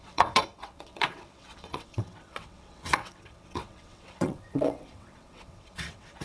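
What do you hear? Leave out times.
Kitchen knife slicing tomatoes on a wooden cutting board: irregular sharp knocks of the blade against the board, with quieter handling in between.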